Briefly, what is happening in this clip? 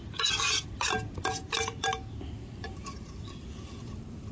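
A metal spoon scraping and clinking against a tin can and a small metal camp pot, scooping canned chicken out of the can and stirring it into the pot, in irregular short bursts with a few sharp clinks.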